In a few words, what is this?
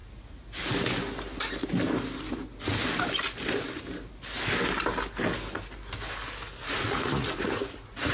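slime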